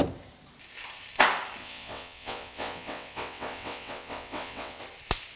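Cooking clatter at a stove: a utensil knocking against a pan. There are sharp knocks about a second in and again near the end, with a run of lighter taps about three a second between them.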